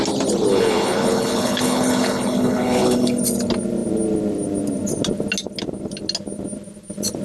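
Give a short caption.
Wooden branch sticks clicking and knocking against each other as they are handled and rope is wound around one.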